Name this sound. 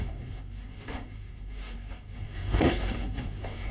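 air conditioner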